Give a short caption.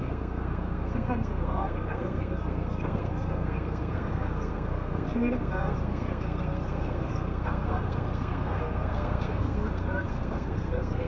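Steady road and engine noise of a car driving at highway speed, with a voice talking faintly over it.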